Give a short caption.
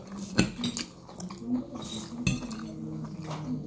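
Metal fork clicking and scraping against a ceramic plate as salad is picked up and eaten, with chewing between the clinks. The clicks come irregularly throughout.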